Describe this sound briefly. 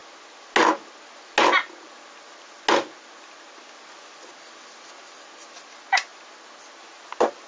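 McDonald's Minion plastic toys being handled.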